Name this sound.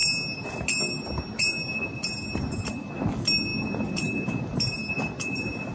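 bell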